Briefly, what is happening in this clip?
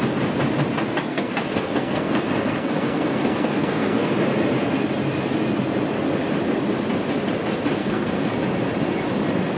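Freight train of covered hopper cars rolling past at speed: a steady rumble and rattle of steel wheels on the rails with clickety-clack over the joints.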